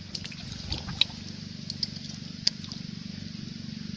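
Scattered sharp clicks and small wet splashes from a hand moving in shallow mud and water, over a steady low hum.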